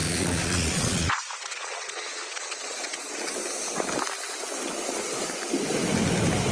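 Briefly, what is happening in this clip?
Heavy rain falling on a city street, a steady, even hiss.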